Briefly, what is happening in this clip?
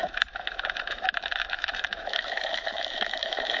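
Underwater sound picked up by a camera swimming over a coral reef: muffled water rushing and gurgling, with many scattered crackling clicks.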